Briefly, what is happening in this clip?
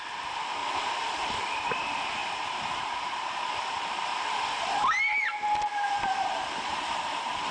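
Water rushing and sloshing under a tube riding down an enclosed water-slide tube.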